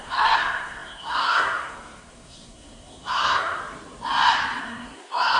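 Recorded call of a southern African wild animal: a series of hoarse, breathy calls about a second apart, five in all, with a short pause after the second.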